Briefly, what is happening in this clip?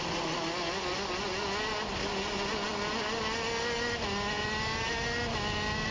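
125cc two-stroke KZ2 shifter kart engine at racing speed, heard onboard: its pitch climbs as it accelerates and drops several times as the kart slows for corners.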